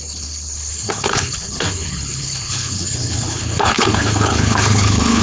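Small stones clicking and knocking as they are set by hand into a plastic plant pot: a few short, sharp knocks, the loudest about three and a half seconds in. A low steady hum grows louder underneath over the last few seconds.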